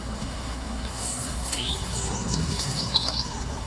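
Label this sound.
robin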